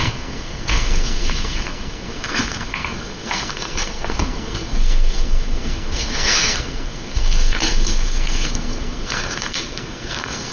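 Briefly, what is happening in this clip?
Trading cards being handled and sorted: many light clicks, flicks and swishes of card stock.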